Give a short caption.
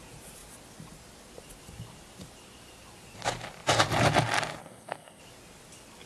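Granular substrate spooned and poured into a glass jar.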